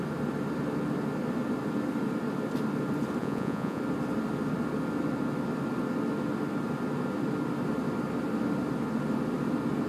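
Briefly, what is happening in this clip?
Steady airliner cabin noise heard from a passenger seat: an even, low rush of engines and airflow.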